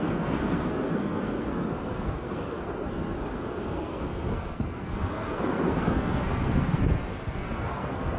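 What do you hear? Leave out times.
Ocean surf breaking and washing up on a sandy beach, with wind buffeting the microphone in gusts.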